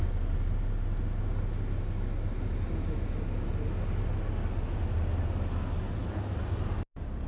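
Steady low rumble with an even hiss over it, aboard a river cruise ship lying in a deep lock chamber. It cuts out for an instant near the end.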